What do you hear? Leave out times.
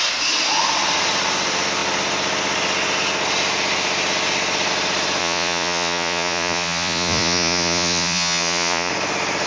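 Industrial cutting machinery running steadily: a continuous hum of several steady tones under a hiss.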